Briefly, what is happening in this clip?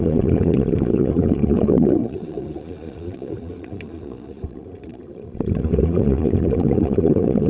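A Snuba diver's regulator releasing exhaled bubbles underwater.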